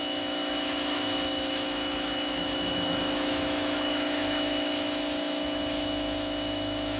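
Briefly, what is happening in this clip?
Parkside PHD 170 D2 electric pressure washer's motor and pump running with a steady whine.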